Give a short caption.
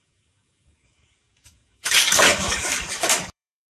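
A cat clambering about the shelves of an open refrigerator: a few soft knocks and rustles.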